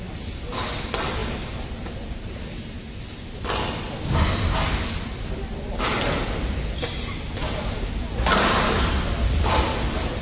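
Squash rally: sharp hits of the ball off rackets and the court walls every one to two and a half seconds, echoing in a large hall over a murmur of crowd voices.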